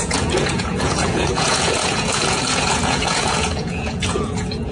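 Crinkling of a thin plastic snack bag being handled, mixed with the crisp crunching of fried chicken-intestine chicharon being eaten. There is a sharp crackle at the start and a dense run of crackles in the middle.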